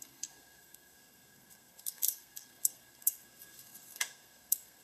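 Light metallic clicks and ticks, about seven of them spaced irregularly, as fingers work the ignition points out of an early Harley-Davidson knucklehead distributor.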